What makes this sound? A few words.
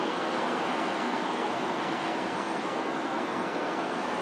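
turboprop aircraft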